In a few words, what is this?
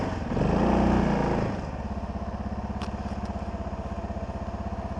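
ATV engine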